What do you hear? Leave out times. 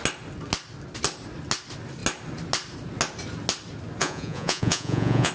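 Hand forging.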